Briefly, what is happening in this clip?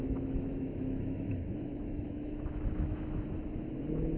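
Motorcycle engine running on the move, with wind noise on the microphone.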